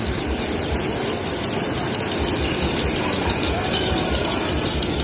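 Impact sprinklers spraying water: a steady hiss with fast, faint ticking.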